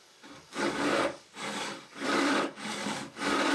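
Freshly sharpened brass-backed saw cutting into a block of oak, starting the cut. After a short pause come about three back-and-forth strokes, rasping, with louder and softer strokes alternating.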